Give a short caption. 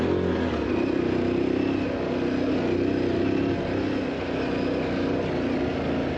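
Adventure motorcycle engine running while riding, with the engine note rising and falling and steady riding noise.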